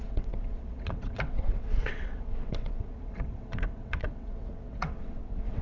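Computer keys clicking: a dozen or so irregular single keystrokes with short gaps between them, over a faint low hum.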